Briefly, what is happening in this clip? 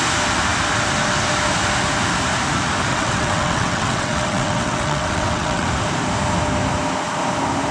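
EP1M electric locomotive moving off with a passenger train: a steady rushing of its cooling blowers.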